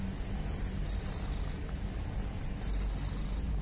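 Domestic cat purring steadily, a low continuous rumble.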